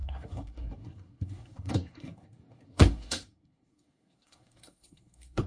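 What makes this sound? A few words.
angle grinder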